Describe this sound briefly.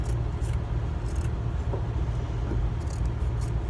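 Scissors snipping through both layers of a T-shirt, cutting fringe strips: a series of short, irregular crisp cuts.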